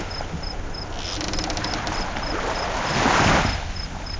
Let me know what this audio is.
HARBOR AT NIGHT AMBIENCE
Night harbor atmosphere, sound of the sea, boats and crickets.
PUERTO DE NOCHE
Ambiente nocturno de puerto, sonido del mar, barcos y grillos.